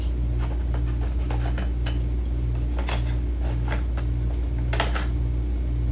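Soft clicks and light rustling of small cardboard and plastic craft-kit parts being handled, with sharper clicks about three and five seconds in, over a steady low hum.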